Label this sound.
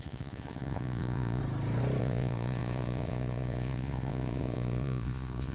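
motorcycle engine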